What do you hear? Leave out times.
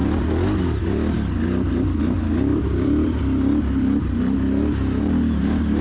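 Can-Am ATV engine running under way.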